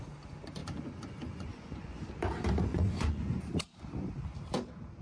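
Car refuelling hardware being handled: the fuel nozzle pulled from the filler, then the fuel cap and filler flap closed by hand. Several sharp clicks and knocks come from about two and a half seconds in, and the last, sharpest snap near the end is the flap shutting.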